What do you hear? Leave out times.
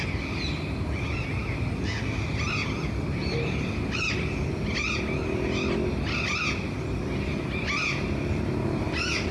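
Dawn chorus of many birds chirping and calling over one another throughout, with a low steady rumble of distant motor traffic underneath.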